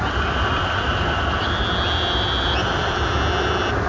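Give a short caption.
Steady rain falling on still water, a constant even hiss.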